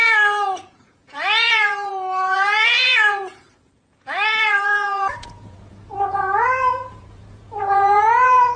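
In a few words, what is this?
cat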